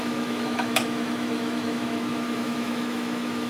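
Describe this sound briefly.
A steady mechanical hum with no change in pitch, broken by a dozen or so light clicks and taps from a broom and a long-handled dustpan being handled on concrete.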